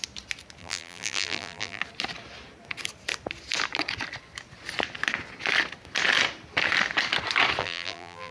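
Plastic packaging crinkling and tearing in the hands as a new smartphone is unwrapped: a busy run of short crackles and clicks.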